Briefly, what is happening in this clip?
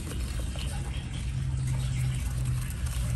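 Baby Brazilian short-tailed opossums scurrying and scratching about in wood-shaving bedding, with faint light rustles and ticks over a low steady hum.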